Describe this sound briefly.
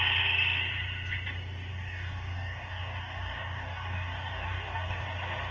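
Sound-equipped HO-scale model of an Alco HH600/HH660 diesel switcher, its onboard sound decoder playing diesel locomotive sounds through the model's small speaker.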